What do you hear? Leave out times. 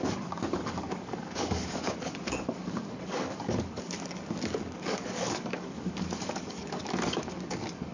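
Cardboard box and plastic wrapping rustling and scraping as gloved hands dig a replacement fuel pump assembly out of its packaging, with irregular crinkles and light knocks.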